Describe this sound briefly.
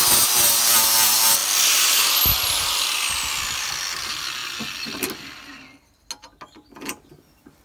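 Angle grinder with an abrasive disc grinding and bevelling an aluminium horseshoe insert piece to prepare it for welding, with many short grinding strokes.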